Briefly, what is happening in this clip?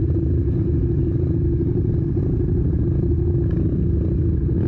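Motorcycle engine running steadily close to the microphone while the bike stands still, with a constant, even pitch throughout.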